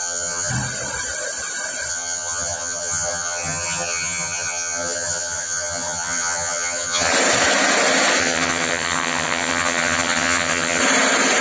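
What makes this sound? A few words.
machine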